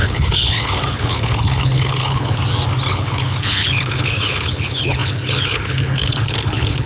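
Small birds chirping and trilling several times over a steady low hum and faint outdoor rustle.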